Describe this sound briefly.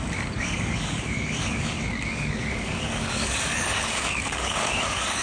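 1/16-scale ZD Racing Raptors BX-16 electric RC buggy, with a brushless motor, driving over fine gravel and rough asphalt: a steady noise of tyres rolling on grit, with a few short clicks, swelling a little as it passes closer.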